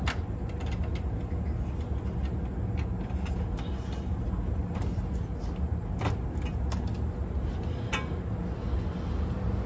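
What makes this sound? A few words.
wire connector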